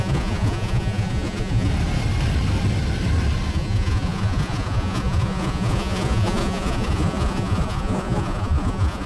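Strong wind rushing with a heavy low rumble, the sound of a tornado, growing a little louder past the middle.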